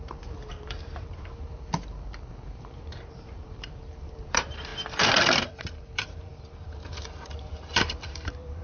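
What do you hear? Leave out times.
Stainless steel wire grill basket clattering as its hinged top rack is closed down over raw chicken hearts.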